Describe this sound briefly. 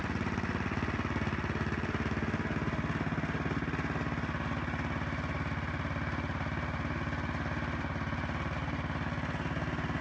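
1973 Ariens snowblower's 7 hp Tecumseh single-cylinder four-stroke engine running steadily at about half throttle, warming up just after a cold start.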